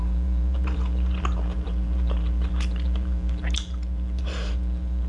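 Close-up sounds of someone eating rice and fried fish by hand: scattered soft clicks and mouth smacks of chewing. A steady electrical hum runs underneath and is the loudest part.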